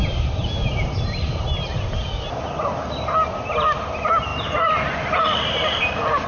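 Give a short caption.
Birds calling.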